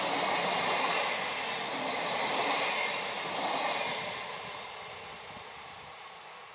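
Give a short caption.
ÖBB passenger train of City Shuttle coaches passing close by, wheels running on the rails.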